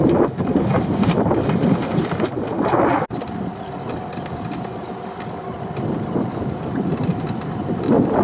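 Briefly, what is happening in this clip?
Wind buffeting the microphone on an open boat, with scattered knocks and rattles of crab pots being lifted and shifted around the deck.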